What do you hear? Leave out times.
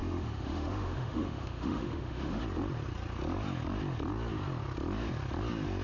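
Off-road dirt bike engine, heard onboard, revving up and down without a break as the bike is ridden hard over a rough, rocky trail, with a few short knocks from the bike over the ground.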